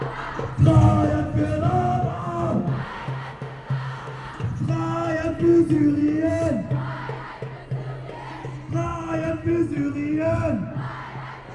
berlin: kottbusser damm - pro Mursi demonstration
demonstration pro Mursi and the muslim brotherhood, Berlin Kottbusser Damm, Saturday evening.
(Sony PCM D50, DPA4060)